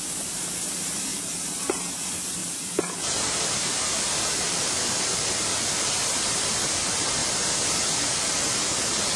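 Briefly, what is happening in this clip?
Steady hiss of steam escaping at the cylinders of an industrial saddle-tank steam locomotive.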